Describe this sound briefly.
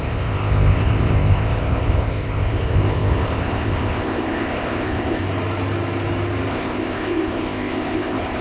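Hino dump truck's diesel engine running at low speed close by.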